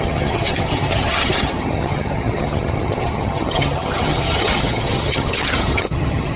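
Dry brushwood and twigs rustling and crackling as they are handled, in short scattered bursts, the loudest near the end.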